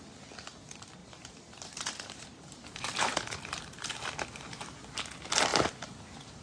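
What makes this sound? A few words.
card pack wrapper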